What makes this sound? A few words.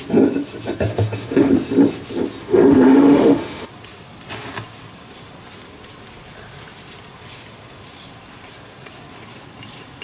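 hand plane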